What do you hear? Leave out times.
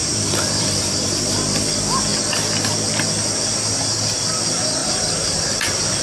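Steady high-pitched drone of insects.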